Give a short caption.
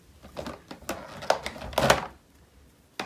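Small craft supplies being handled on a tabletop.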